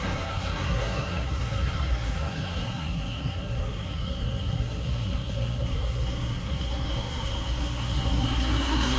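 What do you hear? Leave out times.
Align T-Rex 700 RC helicopter in a Bell Jet Ranger scale body flying, its rotor and drive whine steady at a distance.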